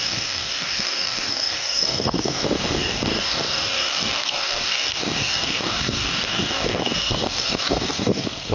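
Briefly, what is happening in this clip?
Electric Align T-Rex 550 RC helicopter flying low and settling onto the grass: a steady high whine of the motor and spinning rotors over the rush of rotor wash.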